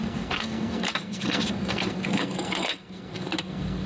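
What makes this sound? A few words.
car jack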